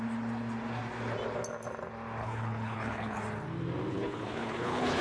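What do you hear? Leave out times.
Sports cars driving past one after another, engines revving up in pitch as they accelerate and stepping down at gear changes.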